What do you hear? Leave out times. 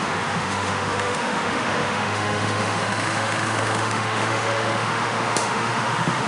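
Steady outdoor waterside ambience: a continuous hiss and rumble of distant engines.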